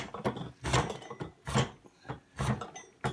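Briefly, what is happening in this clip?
Spokeshave shaving a wooden mallet handle held in a bench vise.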